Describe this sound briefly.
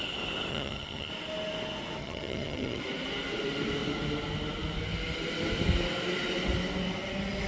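A c2c Class 720 Aventra electric multiple unit pulling away from the platform: its electric whine rises in pitch as it gathers speed.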